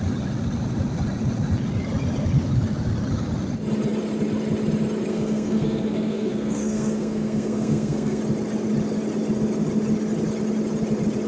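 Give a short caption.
Steady drone of a small propeller plane's engine and propeller heard inside the cabin in cruise.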